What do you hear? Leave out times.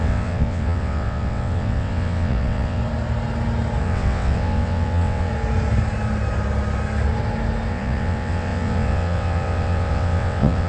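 XCMG XC938 wheel loader's 130 hp diesel engine running under load while its high-dump bucket is held raised and tipped over a trailer, with a hydraulic whine that rises and falls.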